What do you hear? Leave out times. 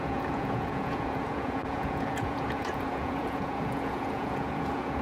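A spatula stirring through pork trotters in sauce in a nonstick pan.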